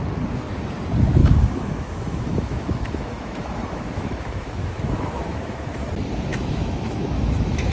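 Wind buffeting the microphone outdoors, a low rumbling noise that swells into a louder gust about a second in, then carries on steadily.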